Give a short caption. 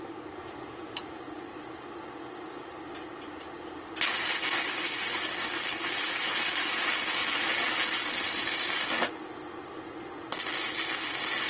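Stick (arc) welding with a small inverter welder: the arc crackles and sizzles in six bursts.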